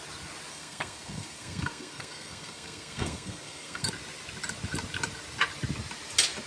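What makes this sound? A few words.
blower motor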